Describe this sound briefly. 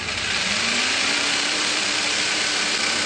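Jigsaw cutting through a strip of G-10 fiberglass laminate, a steady rasping cut.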